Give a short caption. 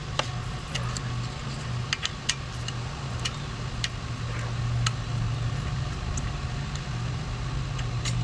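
A steady low machine hum runs throughout, with scattered sharp small metallic clicks and taps from a brake cable being handled and fitted at a bicycle disc-brake caliper.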